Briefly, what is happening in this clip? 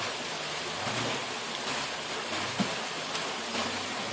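Off-road vehicle engine running and revving.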